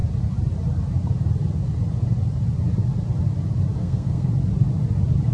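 A steady low rumble with no distinct calls or knocks.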